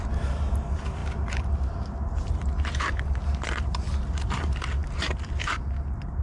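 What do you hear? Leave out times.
Irregular crunching and scraping close to the microphone, from boots and handling on the snowy ice as a crappie is pulled up through the ice hole, over a steady low rumble.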